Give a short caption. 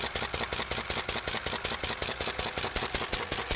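IHC McCormick-Deering 1-1/2 HP single-cylinder hopper-cooled gas engine running steadily.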